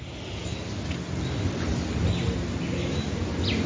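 Wind rumbling on the microphone, building steadily louder, with a few faint bird chirps over it.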